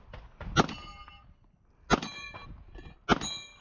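Steel shooting plates ringing from pistol hits: three sharp impacts a little over a second apart, each followed by a metallic ring, with a fainter strike before them.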